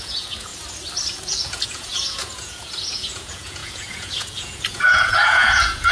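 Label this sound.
rooster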